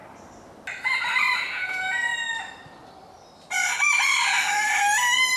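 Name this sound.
rooster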